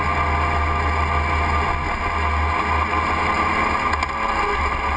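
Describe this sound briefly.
Motorcycle engine running under way, with wind and road noise on the onboard microphone; the engine sound slowly shifts in pitch as speed changes.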